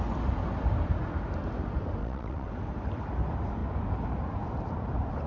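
Steady outdoor city-street ambience: a low, even rumble of road traffic with a noisy hiss over it, and no distinct single event.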